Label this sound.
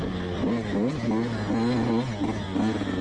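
dirt bike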